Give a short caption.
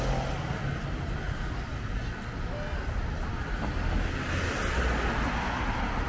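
Street traffic.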